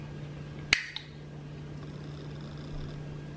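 A single sharp metallic click about half a second in, with a smaller click just after, from a metal cuff bracelet being slipped onto a wrist, over a steady low hum.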